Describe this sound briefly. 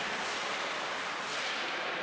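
Ice hockey rink ambience: a loud, steady wash of noise from the skating and the crowd in the arena, with faint clicks and brief tones passing through.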